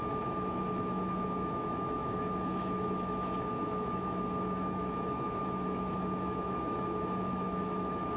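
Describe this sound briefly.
Cabin sound of a Bombardier CRJ-200 taxiing, its GE CF34 turbofans running at steady low power: a steady high whine over a broad engine drone.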